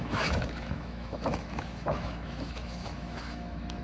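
Cardboard and paper packaging of a coin set rustling as its card cover is lifted off, followed by a few light knocks and clicks as the coin folder is handled.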